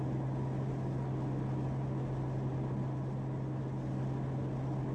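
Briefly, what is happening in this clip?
Car engine and exhaust droning steadily at cruising speed, heard from inside the cab while driving.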